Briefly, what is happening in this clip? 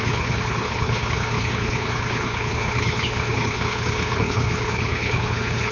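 Tractor diesel engine running steadily while its hydraulic trolley tips a load of sand off the back. Two short sharp clicks sound late on.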